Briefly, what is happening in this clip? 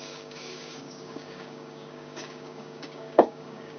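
Aerosol spray can hissing in three short bursts.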